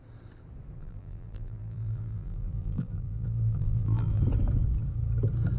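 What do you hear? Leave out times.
A steady, loud, low motor hum or rumble.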